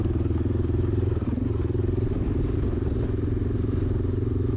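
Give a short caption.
Enduro motorcycle engine running steadily as the bike is ridden, its note rising and falling gently with the throttle in slow swells.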